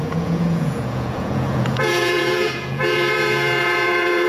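A Hummer H2's horn sounds twice over a low engine hum: a short blast about two seconds in, then a long steady blast from about three seconds in.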